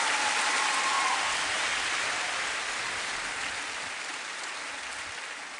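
Audience applauding, the applause fading out toward the end.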